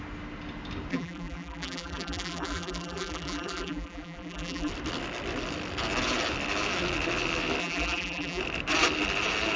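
DeWalt cordless drill driving a screw into a wooden post, in two runs. The second run is longer and louder, with a steady motor whine and a sharp knock about nine seconds in.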